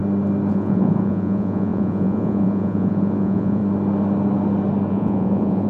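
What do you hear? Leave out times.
E3 series Shinkansen train running on the line, heard from inside the passenger cabin: a steady low hum over even rolling noise.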